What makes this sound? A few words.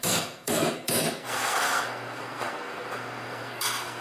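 hammer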